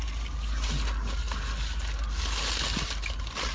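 A paper sandwich wrapper being handled and crinkling, loudest about two and a half seconds in, over a steady low hum.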